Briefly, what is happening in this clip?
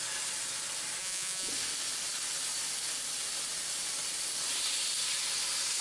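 Sirloin steaks sizzling in olive oil in a blazing-hot cast iron skillet, a loud, steady hiss that starts suddenly as the first steak hits the pan and carries on as the others go in.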